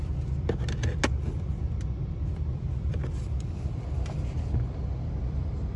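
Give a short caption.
Low, steady rumble of the Ford F-150 pickup idling, heard from inside the cab.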